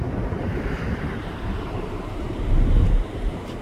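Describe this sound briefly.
Wind buffeting the microphone on a moving ferry's open deck, over a steady rush of water from the ship's wake.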